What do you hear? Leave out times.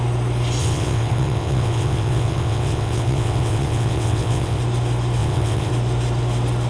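Hot-air rework station blowing onto a circuit board to desolder a Zener diode.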